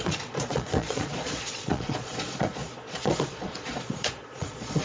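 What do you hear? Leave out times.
Rummaging through a shipping box: packaging crinkling and rustling, with scattered knocks and taps of things being moved.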